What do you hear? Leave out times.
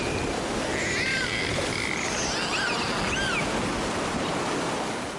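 Dolphins whistling: a string of short whistles rising and falling in pitch over a steady rush of water.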